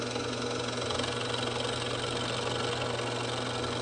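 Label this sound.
drill press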